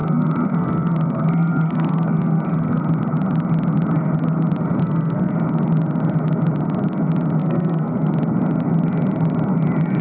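Radio noise: a steady, loud wash of static and interference with a strong low hum and constant fine crackle.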